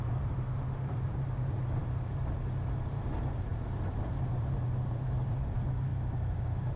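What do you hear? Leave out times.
Motorcycle riding at a steady speed on the open road: a steady engine hum under wind and road noise.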